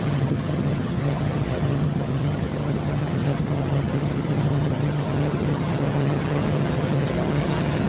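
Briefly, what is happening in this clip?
Sea surf breaking and washing over a rocky shore, with wind buffeting the microphone as a heavy low rumble.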